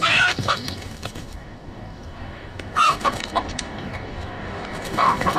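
White broiler-type rooster clucking: three short calls, about half a second in, at about three seconds and a little after five seconds.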